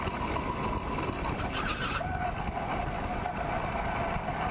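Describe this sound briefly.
Go-kart engine running at speed.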